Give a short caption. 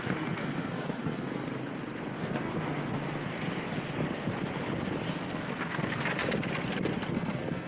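Steady riding noise from a motorbike moving through town traffic: its engine running with the rush of moving air.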